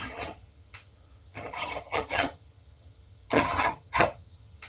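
Metal scraping and rubbing from a hand-operated brake-line flaring tool clamped in a vise as a steel brake line is set and clamped in its die. It comes in several short bursts, the loudest about three and a half seconds in, with a single tick near the end.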